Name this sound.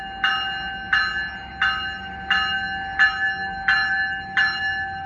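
crossing bell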